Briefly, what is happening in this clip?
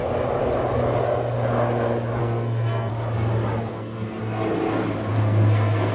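Jet airliner's engines at takeoff thrust.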